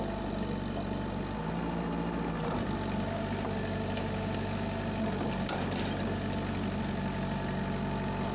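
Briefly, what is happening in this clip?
Terex mini excavator's diesel engine running steadily while it digs.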